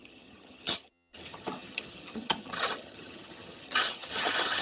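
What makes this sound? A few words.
steam locomotive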